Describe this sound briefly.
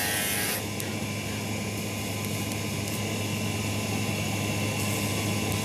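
Electric power tool running with a steady motor hum and a bright grinding hiss. The hiss breaks off briefly several times.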